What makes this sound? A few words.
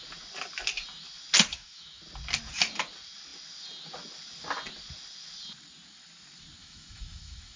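shotgun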